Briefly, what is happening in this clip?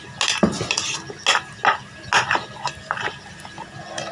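Noodle-eating sounds: sharp clicks of a utensil against a bowl, with chewing and slurping.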